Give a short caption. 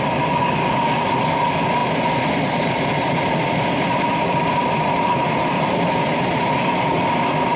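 Small model pulse jet engine, a steel tube on a stand, running with a loud, steady, high-pitched buzz at one unchanging pitch.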